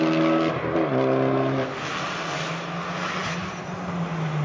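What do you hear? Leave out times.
Rally cars racing past one after another at full throttle. The engines rev up and down through quick gear changes and lift-offs, and the pitch climbs as each car approaches and falls away as it passes.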